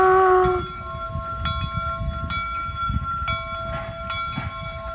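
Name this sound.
steam locomotive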